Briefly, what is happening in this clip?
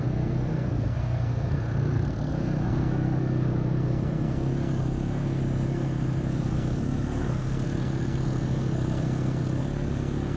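ATV engine running steadily at trail-riding speed, its hum rising and falling slightly in pitch.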